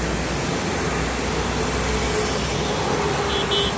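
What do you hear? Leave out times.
Steady highway traffic noise: tyre roar and the low rumble of heavy diesel trucks and cars passing at speed.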